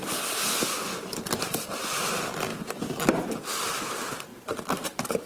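Styrofoam packing blocks scraping and rubbing against the walls of a tight-fitting cardboard box as they are worked out by hand. There are three long scraping strokes, with small knocks and clicks between them.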